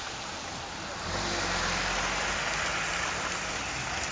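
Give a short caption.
Siemens ULF low-floor tram passing at close range.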